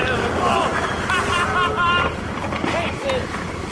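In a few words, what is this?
skateboard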